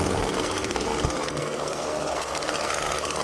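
Chainsaw running steadily as it cuts up a fallen tree trunk.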